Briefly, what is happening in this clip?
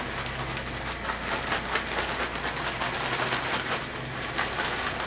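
Hot oil crackling and hissing steadily in a pot on a propane fryer burner, with a low hum that cuts in and out.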